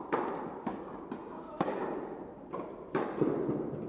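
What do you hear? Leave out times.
Tennis rally in an indoor hall.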